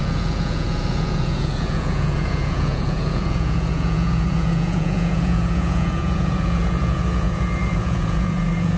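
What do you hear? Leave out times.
Heavy diesel engine of earthmoving machinery running loudly, its revs swelling and easing as it works.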